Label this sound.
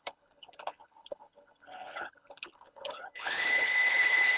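electric blower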